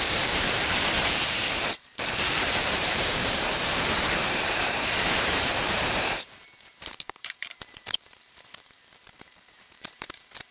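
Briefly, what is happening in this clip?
Wood lathe running with a mallee burl bowl spinning and a turning tool cutting it, a steady noise with a high whine.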